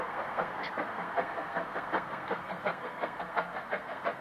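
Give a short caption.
Steam locomotive approaching under power, its exhaust beating in a quick, steady rhythm.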